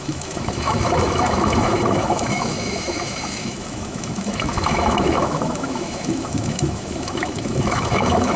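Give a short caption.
Muffled water noise heard from a camera underwater.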